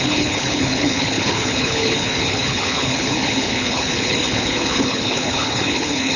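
Steady amusement-park din: a continuous machinery rumble with faint crowd voices, no single event standing out.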